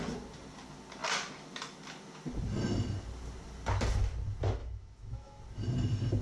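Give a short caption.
Crockery and an enamel bowl being handled and set down on a wooden worktop: a series of separate knocks and clinks.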